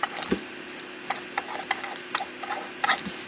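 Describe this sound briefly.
Stylus tapping and scratching on a tablet as equations are written by hand.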